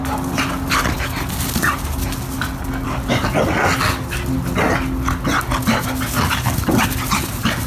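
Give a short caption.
Two dogs at rough play, panting and giving short whimpers and barks, amid scattered scuffling sounds.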